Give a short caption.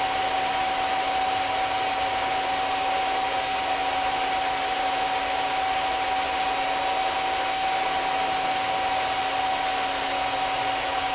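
Steady whir of the laser engraver's cooling fans.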